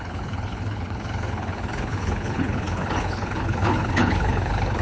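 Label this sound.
diesel engine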